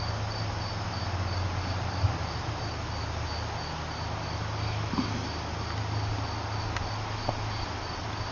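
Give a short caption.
A cricket chirping steadily: an even, regular run of short high chirps over a low, steady outdoor background hum.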